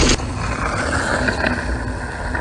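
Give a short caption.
Mountain bike descending a dirt singletrack: a steady rush of wind on the microphone, tyres on dirt and light rattling from the bike.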